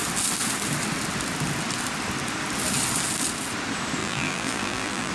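Campfire crackling and lamb cutlets sizzling on a grill over the coals, with a few sharp clicks; the hiss drops away about three and a half seconds in.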